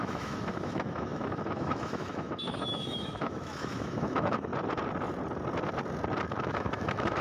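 Wind buffeting the microphone of a moving motorbike, over the bike's running engine and the passing traffic. A brief high-pitched tone sounds about two and a half seconds in.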